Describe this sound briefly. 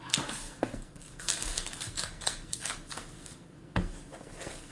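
Packaging being handled: crinkling plastic wrap and irregular sharp clicks and knocks of cardboard as sealed trading card hobby boxes are unwrapped and opened.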